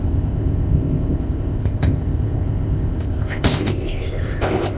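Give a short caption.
Steady low electrical hum with a thin whine above it.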